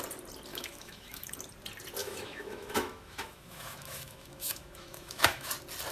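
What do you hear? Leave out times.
Tap water running into a stainless steel kitchen sink, with scattered clicks and knocks.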